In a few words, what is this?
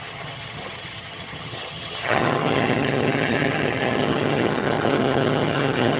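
welding torch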